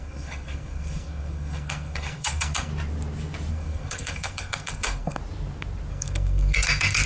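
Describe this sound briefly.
Italian Greyhound puppies moving about in their playpen: scattered soft clicks.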